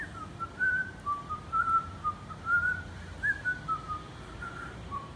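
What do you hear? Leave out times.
Whistling.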